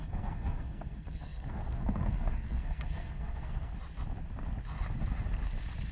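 Wind buffeting the camera microphone over the low rumble of a fishing boat moving through choppy sea, with a few short knocks and splashes.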